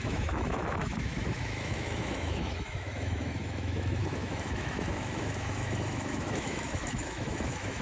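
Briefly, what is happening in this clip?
Motorcycle engine running at a steady pace while riding, a low hum under a rush of wind and road noise.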